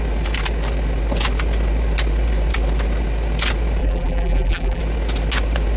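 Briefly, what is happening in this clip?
Irregular sharp clicks and snaps of small Biomed Durable resin 3D-printed parts being peeled by hand off their printed supports and raft, over a steady low hum.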